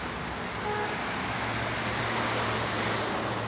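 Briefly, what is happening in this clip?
Steady road traffic noise, with cars passing along a busy city avenue.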